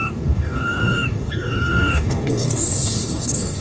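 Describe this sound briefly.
Baby long-tailed macaque screaming.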